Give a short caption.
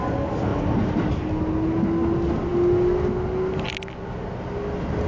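Keikyu New 1000 series electric train with a Toyo IGBT-VVVF inverter, heard from inside the car. It stands with a steady hum.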